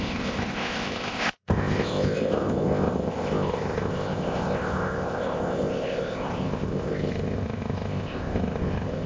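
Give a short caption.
Airbus twin-engine helicopters hovering low and close: steady rotor and turbine noise.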